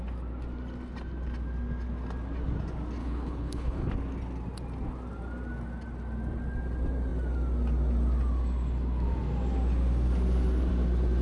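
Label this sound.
siren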